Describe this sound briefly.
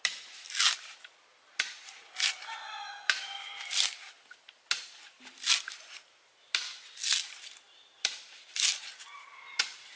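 Machete chopping into a coconut's fibrous husk.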